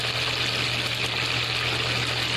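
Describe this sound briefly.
Chicken pieces deep-frying in hot oil: a steady bubbling sizzle over a steady low hum.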